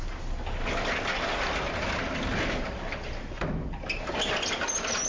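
Vertical sliding whiteboard panels pushed along their tracks: a long rumbling scrape, then a second scrape that ends in high squeaks near the end.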